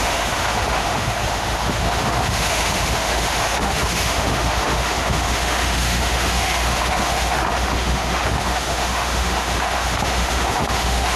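Wind buffeting the microphone in irregular gusts over a steady low engine drone, as from a moving vehicle or boat.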